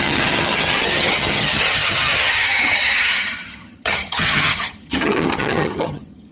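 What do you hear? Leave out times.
Impact wrench hammering on a 19 mm suspension bolt, in repeated bursts.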